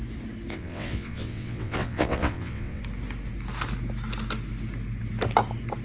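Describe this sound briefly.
Handling noise from plush and plastic toys.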